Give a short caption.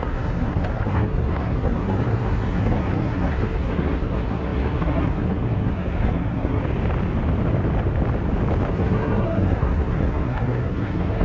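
Steady road and wind noise of a car driving at speed, a constant rushing sound strongest in the low range, with wind buffeting the microphone.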